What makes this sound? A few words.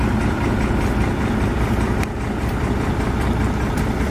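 vehicle engine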